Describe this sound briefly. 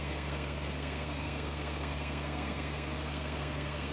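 Large band sawmill running steadily as its blade rips lengthwise through a big trembesi (rain tree) log: a constant low machine hum under an even sawing noise.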